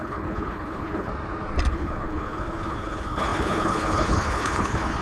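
Hot air rework station blowing steadily onto the circuit board while flux and solder reflow, with a short click about two seconds in. The airflow gets louder a little past halfway, then cuts off suddenly.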